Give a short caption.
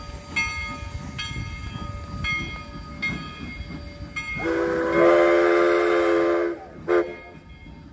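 Narrow-gauge 2-8-0 steam locomotive No. 425 getting under way.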